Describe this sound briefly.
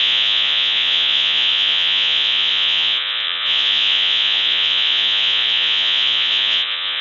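Electric grinder grinding steel under load, taking off an old broken weld around a chair pedestal's center shaft to prepare it for re-welding.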